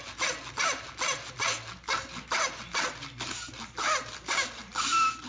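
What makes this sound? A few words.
party blower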